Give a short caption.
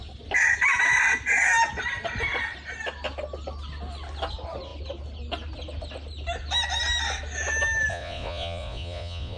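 Red junglefowl roosters crowing.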